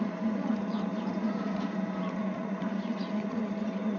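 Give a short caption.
Small chain swing carousel running with a steady hum, with scattered light clicks from its chains and seats as it turns.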